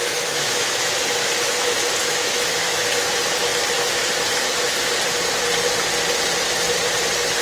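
Steady rain falling on trees and wet ground, an even hiss, with a faint steady hum underneath.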